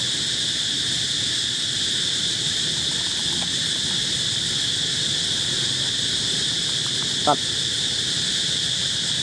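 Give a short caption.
Steady high-pitched drone of insects in the surrounding vegetation, even and unbroken.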